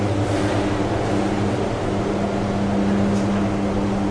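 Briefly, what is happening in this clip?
Ladle furnace arcing through its graphite electrodes: a steady, loud electrical hum and buzz made of several low held tones.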